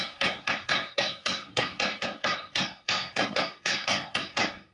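Steel club hammer tapping the side cover of an AR RK-series high-pressure pump, a steady run of sharp metallic knocks about four a second with a short pause about three seconds in. The cover holds an oil seal and is being driven evenly onto the crankcase with equal taps until it seats.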